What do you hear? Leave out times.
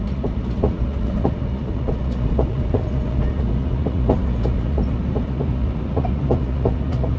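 Scania P360 truck driving at a steady pace, its engine drone constant, with frequent small rattles and knocks.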